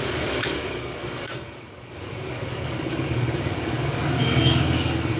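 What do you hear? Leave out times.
Zippo lighter's hinged metal lid clicking open and shut: four sharp metallic clicks, two of them with a short bright ring, over a steady low background rumble.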